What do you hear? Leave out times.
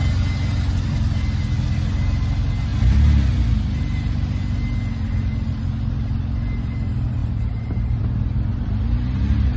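A minivan's engine revving up and down as the van works its way through deep snow, its wheels spinning and throwing snow.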